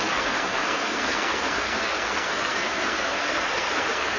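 River water flowing over rocks: a steady, even rush of running water.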